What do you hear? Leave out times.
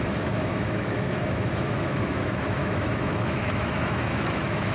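Steady outdoor background noise, a dull rumble and hiss.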